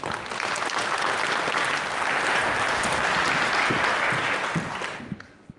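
Audience applauding, with a low thump at the very start; the clapping fades out about five seconds in.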